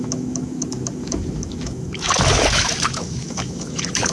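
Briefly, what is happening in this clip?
A hooked largemouth bass splashing at the surface on the line beside a plastic fishing kayak, with several separate splashes and knocks.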